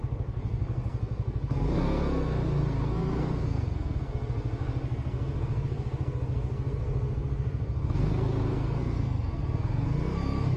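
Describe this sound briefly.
Suzuki GSX-R150's single-cylinder four-stroke engine, heard from the bike.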